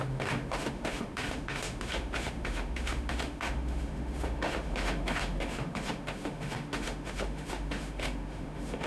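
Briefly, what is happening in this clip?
A deck of tarot cards being shuffled and dealt by hand: quick runs of light card clicks and slaps, broken by short pauses, over a faint low hum.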